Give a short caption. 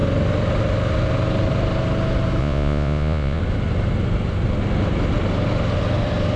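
2022 Kawasaki Z650's 649 cc parallel-twin engine running steadily under cruise at about 30 mph, heard from the rider's seat with wind and road noise.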